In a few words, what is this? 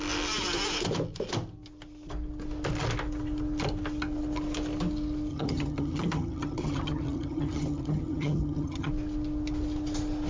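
cordless drill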